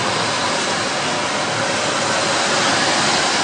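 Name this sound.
rain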